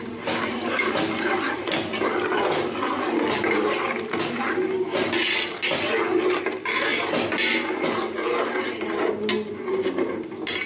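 Metal spoon and ladle stirring and scraping in a metal pot of bubbling tamarind gravy, with frequent clinks and knocks against the pot's sides.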